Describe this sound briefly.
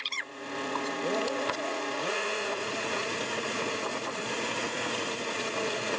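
Sped-up recording of a 4x4's engine running and labouring along a rough off-road track, its pitch wandering up and down as the revs change.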